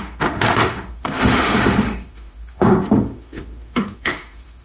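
Plastic lid of an insulated food flask being set on and closed, with crockery being moved on a wooden table: a run of sharp knocks and thunks, with a rustle lasting about a second in the middle.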